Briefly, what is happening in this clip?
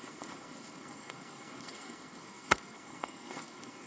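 Footsteps and rustling through dry stalks and leaves.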